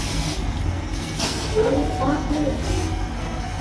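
Steady low rumble inside a lift car, with a faint voice about halfway through.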